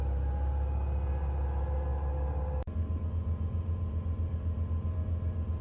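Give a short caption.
Speedboat engine running, a loud steady low drone.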